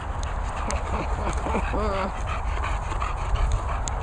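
Dogs panting while they play, with a short wavering vocal sound about two seconds in. A steady wind rumble runs on the microphone underneath.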